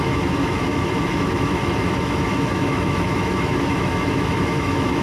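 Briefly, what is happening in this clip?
Gas burners of an Armstrong 80,000 BTU furnace burning steadily: an even, constant rush with a few steady humming tones.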